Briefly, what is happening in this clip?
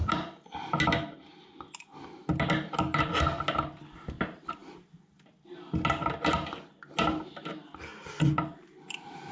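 Tools working on metal pipe fittings as they are done up.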